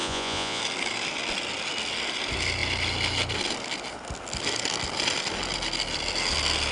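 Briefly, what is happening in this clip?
A VEVOR benchtop wood lathe running while a replaceable-blade turning chisel cuts into a square 4x4 blank, making a steady, hissing cutting noise over the low hum of the motor.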